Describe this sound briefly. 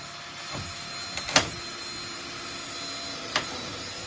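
Cordless power tools at work drilling and fastening a spoiler to a car's trunk lid.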